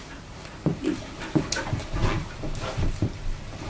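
Irregular soft footfalls of a greyhound and a person moving across a shag-carpeted floor, starting about a second in, with a few sharp clicks or taps among them and one stronger click at the very end.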